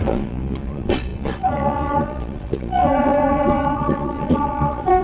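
Train horn sounding a long, steady blast that begins about one and a half seconds in, grows stronger, and shifts to a different chord near the end, over the running rumble of a moving train with a few sharp clicks of wheels on rail joints early on.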